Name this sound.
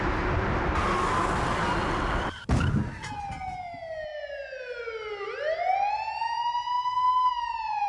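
siren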